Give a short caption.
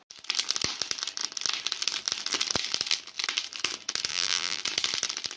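Fire crackling with dense, irregular pops in a homemade tin-canister charcoal stove as newspaper kindling and lump charcoal catch.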